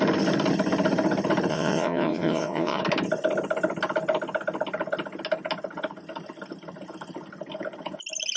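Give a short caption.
Drill press running, its bit boring into a small wooden handle knob, a steady motor hum with whirring from the cut.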